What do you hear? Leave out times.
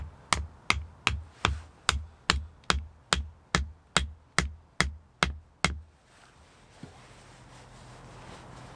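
A wooden stake being driven into the ground with blows from an axe head on its top.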